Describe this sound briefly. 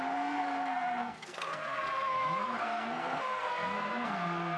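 Toyota JZX drift car's engine heard from inside the cabin, revs climbing and falling again and again through the corners, with tyres squealing as the car slides.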